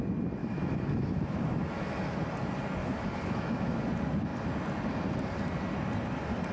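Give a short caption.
Steady low rumble of wind buffeting the microphone outdoors, unbroken throughout.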